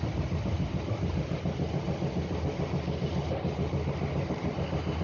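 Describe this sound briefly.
MEMU electric multiple-unit train running at speed, heard from inside the coach: a steady, loud rumble of wheels on the rails.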